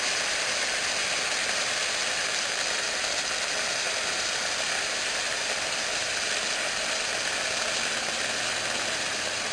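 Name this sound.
steam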